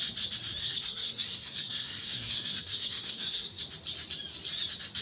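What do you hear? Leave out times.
Birds calling.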